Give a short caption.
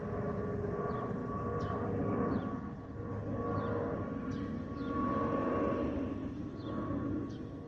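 Airbus A319 passing overhead: jet noise with steady whistling tones from the wing's fuel over-pressure protector (FOPP) cavities, the typical A320-family whine.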